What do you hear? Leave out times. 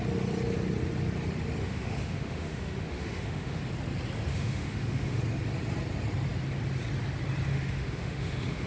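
Steady low rumble of passing street traffic.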